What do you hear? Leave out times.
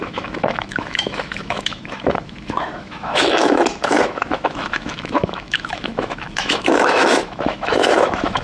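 Close-miked eating of skewered oysters in spicy chili sauce: biting and chewing in irregular bursts of mouth sounds.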